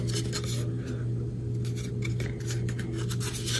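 An accordion-folded strip of patterned paper being handled and flexed between the fingers: faint paper rustling and light ticks, over a steady low hum.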